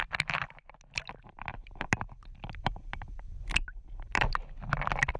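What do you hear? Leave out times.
Seawater sloshing and splashing around a camera dipped under the surface beside a kayak and lifted out again, with many sharp knocks and taps from handling scattered throughout.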